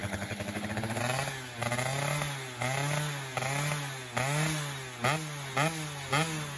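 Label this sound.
motorcycle engine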